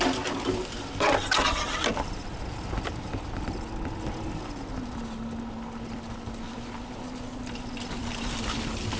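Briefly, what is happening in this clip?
Tracker EV electric side-by-side driving on a dirt trail.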